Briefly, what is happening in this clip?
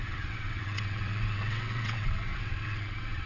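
Can-Am Outlander 650 ATV's V-twin engine running steadily as the quad crawls along a rough trail.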